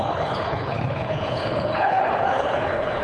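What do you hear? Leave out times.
Basketball game sounds in a gym: the ball bouncing on the hardwood court, sneakers squeaking, and players' voices, all echoing in the hall.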